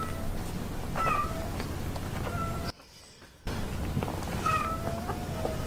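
Young tabby kittens mewing: about half a dozen short, high-pitched mews, some bending in pitch. The sound drops out for under a second a little after halfway.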